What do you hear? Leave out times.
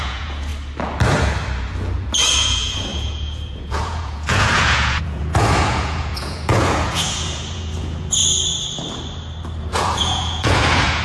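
A basketball bouncing on an indoor sport-court floor in irregular dribbles and catches, each hit echoing around a large gym hall. Short high squeaks, typical of sneakers on the court, come between some of the bounces.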